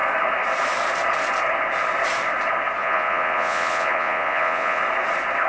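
Steady receiver static from an HF ham transceiver's speaker on the 75-meter band, an even hiss limited to a narrow voice-width band, with no station coming through. Faint whistles slide in pitch near the end as the dial is turned.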